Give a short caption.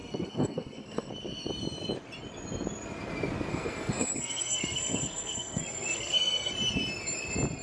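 Passenger train cars rolling slowly past. Their steel wheels squeal in high, wavering tones, over irregular clunks of wheels on the rail joints.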